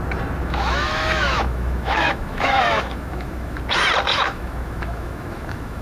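A crow cawing four times: a long, hoarse call that rises and falls, then three shorter caws.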